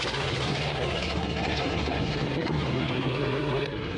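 B-25 Mitchell bomber's two Wright R-2600 radial engines and propellers droning steadily as the plane flies away after passing overhead, its high-pitched hiss slowly fading.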